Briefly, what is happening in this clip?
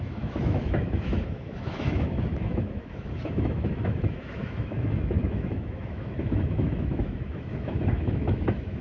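Long freight train of covered hopper wagons rolling past at speed, its steel wheels clicking over rail joints in a regular clickety-clack as wagon after wagon goes by.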